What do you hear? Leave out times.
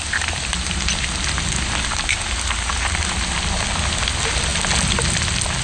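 Diced bacon, vegetables and eggs frying in a cast iron skillet over campfire embers, a steady sizzle full of little pops and crackles, with a wooden spatula stirring and scraping in the pan.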